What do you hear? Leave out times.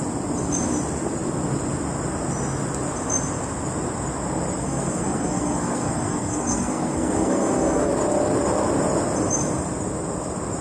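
A steady chorus of insects trilling high.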